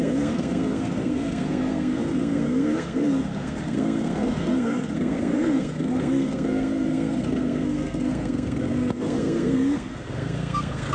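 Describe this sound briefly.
Off-road dirt bike engine ridden hard on a trail, its revs rising and falling constantly with the throttle and gear changes.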